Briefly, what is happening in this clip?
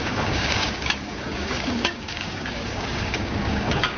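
Beaten egg frying in hot oil in a wide steel pan, sizzling steadily.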